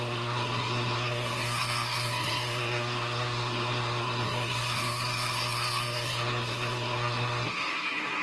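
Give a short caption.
Metal lathe running steadily while its carbide-insert cutting tool turns down a metal blank, shaving off chips.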